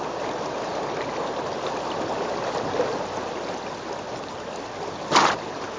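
Steady rush of river water flowing past, with two short splashes near the end.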